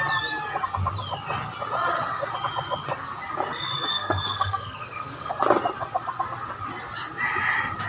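Chickens clucking and a rooster crowing, with small birds chirping in short, high whistles.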